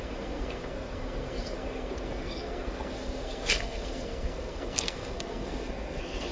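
Open-air sound from a small boat on the water: a steady low rumble with a constant low hum under it. A few sharp clicks come about three and a half and four and a half seconds in, as a baitcasting rod is cast and its reel handled.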